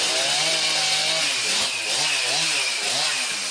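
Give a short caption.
Two-stroke Stihl chainsaw running at high revs and cutting into the air hockey table's particle board, the engine pitch sagging and recovering several times as the chain loads in the cut.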